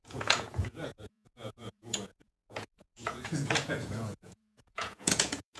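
Low, untranscribed talk, then near the end a quick rattle of clicks as backgammon dice are thrown onto the board.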